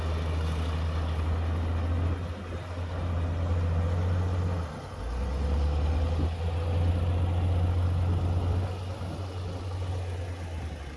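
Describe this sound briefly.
Diesel engines of a wheel loader and a farm tractor running under load: a steady low drone that rises in pitch a few times and dips briefly now and then.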